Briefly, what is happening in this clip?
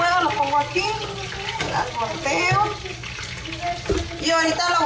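Voices talking in the background over a steady low hum.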